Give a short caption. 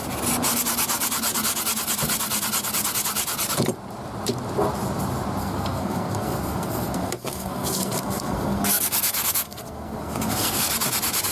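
Abrasive sanding sponge scrubbed rapidly back and forth over the edges of a SteelClaw Aspid folding knife's removed handle scale, rounding off its sharp milled edges. A steady scrubbing, broken by a few brief pauses.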